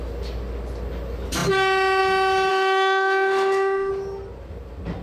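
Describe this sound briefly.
Taiwan Railway EMU800 electric multiple unit heard from its driver's cab: a steady low running hum with scattered sharp clicks as it rolls over rail joints and points.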